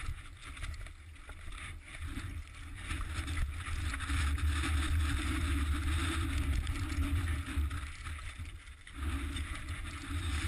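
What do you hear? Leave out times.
Wind buffeting a helmet-mounted action camera's microphone with a heavy low rumble, mixed with the mountain bike's tyres and frame rattling over loose rock.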